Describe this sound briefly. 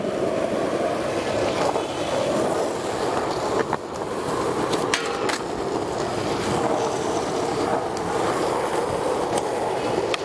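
Skateboard wheels rolling steadily over smooth concrete, with a few sharp clacks of the board against the ground now and then.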